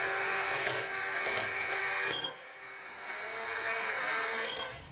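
Electric hand mixer running, its twin beaters whisking a thin egg-and-milk mix in a glass bowl: a steady motor whine. A little over two seconds in it drops in level with a click, runs on quieter, and stops near the end.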